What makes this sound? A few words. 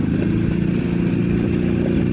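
ATV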